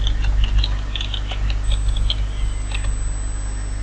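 Computer keyboard being typed on: a quick run of light key clicks lasting about three seconds, over a steady low hum.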